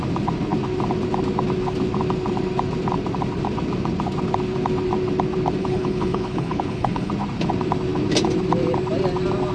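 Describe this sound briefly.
Vehicle driving at speed: a steady low road and engine drone.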